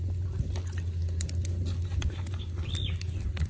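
Outdoor background with a steady low hum, scattered light ticks, and one short arched chirp about two and a half seconds in.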